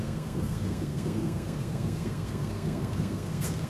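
Steady low hum and rumble of room tone in a lecture hall, with a brief click near the end.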